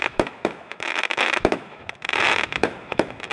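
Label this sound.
fireworks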